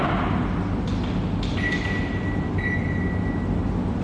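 A single sharp thump that rings on briefly in a large, echoing room, followed a couple of seconds later by a faint, steady high-pitched tone lasting about two seconds with a short break in the middle.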